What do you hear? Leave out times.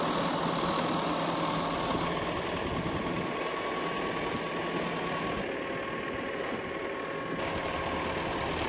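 Versatile 150 four-wheel-drive tractor's diesel engine running steadily while its front loader pushes through a snow drift, the engine note shifting a couple of times as the load changes.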